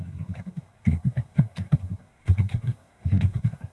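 Computer keyboard being typed on in quick runs of keystrokes, broken by short pauses.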